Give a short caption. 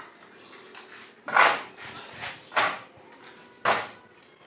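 Steel shovel blade scraping and scooping damp cement-and-sand dry pack mix across a concrete floor. Quieter scrapes come first.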